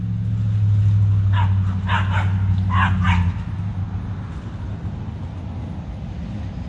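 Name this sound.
dog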